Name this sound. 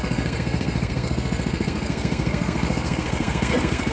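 sawmill engine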